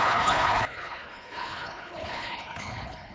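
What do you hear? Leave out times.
Gym game sound of a basketball game: a ball bouncing on a hardwood court, sneakers, and players' and spectators' voices in a large echoing hall. The sound jumps abruptly between short segments, with louder stretches of crowd voices.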